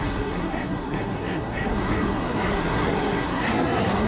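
XP Deus 2 metal detector giving short, high beeps again and again, about two or three a second, as the coil sweeps back and forth over a buried target. The beeps are the detector's signal on a solid non-ferrous target reading 80. Wind on the microphone and surf noise run underneath.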